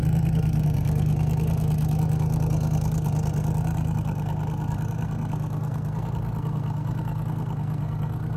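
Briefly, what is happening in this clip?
Twin-turbo Camaro's engine running steadily while the car rolls.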